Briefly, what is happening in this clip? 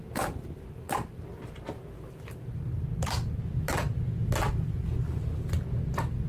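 Hands kneading, folding and pressing a large batch of thick slime, giving many irregular sharp pops and clicks with soft squishing in between.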